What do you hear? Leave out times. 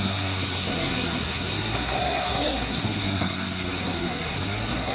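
Diesel engine of an ACE hydra pick-and-carry crane revving up and falling back several times as the crane drives and manoeuvres.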